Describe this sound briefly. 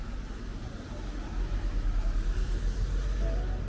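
City street traffic.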